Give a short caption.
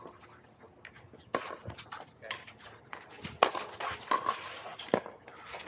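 Pickleball paddles striking a plastic ball in a rally.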